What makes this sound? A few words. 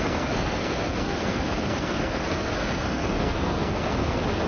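jet aircraft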